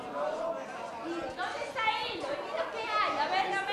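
Speech and chatter of several voices in a room, with a higher-pitched voice standing out in the second half.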